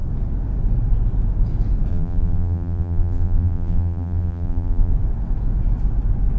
river Traun railway bridge, Linz - under bridge ambience
00:23 river Traun railway bridge, Linz